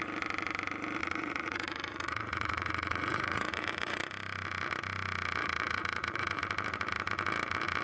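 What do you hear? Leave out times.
Modified garden pulling tractor's engine running steadily close to the microphone, its pitch shifting a few times.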